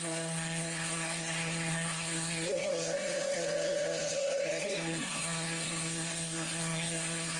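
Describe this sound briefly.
SainSmart Genmitsu 3018-PROVer V2 desktop CNC router running steadily as its spindle and end mill cut a star outline into wood, a constant electric motor hum with a hiss of cutting.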